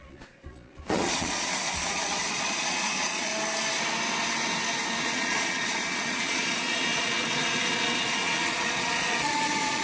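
Electric mixer grinder (Havells mixie) with a steel jar, switched on about half a second in and running steadily at full speed, grinding onion, green chilli, garlic, ginger and whole spices into a paste.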